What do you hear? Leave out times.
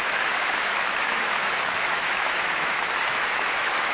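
Concert hall audience applauding: steady, sustained clapping with no let-up.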